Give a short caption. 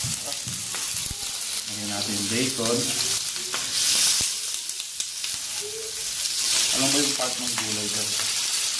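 Shrimp, broccoli and pork belly sizzling on a hot electric grill plate.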